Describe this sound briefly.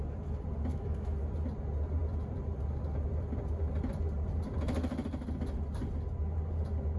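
Scania N270UD double-decker bus under way, heard from inside the upper deck: its nine-litre five-cylinder diesel runs at a steady pace with a deep drone and a steady hum, and the body gives short knocks and rattles now and then.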